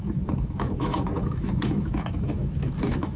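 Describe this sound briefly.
A box and its packaging being handled by hand: faint, irregular rustling with small clicks and taps.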